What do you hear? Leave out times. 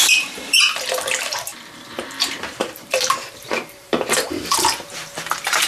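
Restroom sink faucet running hard, its water pouring into a plastic jug.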